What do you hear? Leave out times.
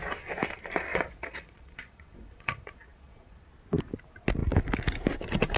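Handling noise from the camera being gripped and moved.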